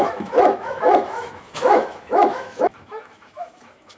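Dog barking repeatedly, about two barks a second, stopping about three seconds in.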